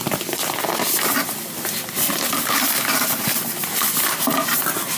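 Shiny black plastic recyclable tote bag crinkling in irregular bursts as it is handled and folded up by hand.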